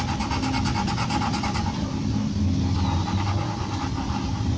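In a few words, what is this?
pencil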